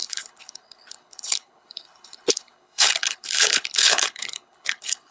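A foil trading-card pack wrapper being torn open and crinkled by hand: faint scattered crackles at first, then a loud run of tearing and crinkling about two and a half seconds in, tapering to a few small crackles.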